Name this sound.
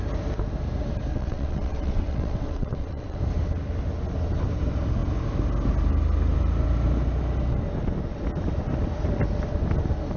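motorcycle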